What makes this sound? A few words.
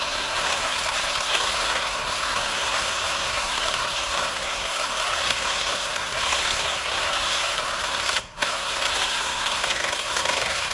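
hedge trimmer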